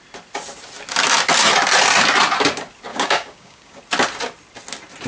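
Plastic RC truck body shell being pressed down and fitted onto the chassis: crinkling and clattering plastic with several sharp clicks, loudest in a burst of about a second and a half early on.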